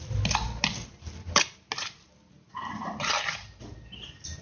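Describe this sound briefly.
Metal spoon stirring and mashing a thick tofu and grated-coconut mixture in a plastic bowl: irregular clicks and scrapes of the spoon against the bowl.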